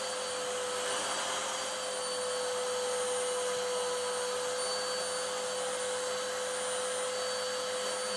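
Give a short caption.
Vacuum cleaner running steadily: a constant mid-pitched hum over rushing air, its nozzle working over a kitten's fur.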